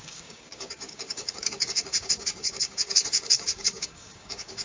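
A scratcher tool scraping the coating off an instant lottery scratch ticket in quick, short strokes. It starts about a second in, pauses briefly near four seconds, then resumes.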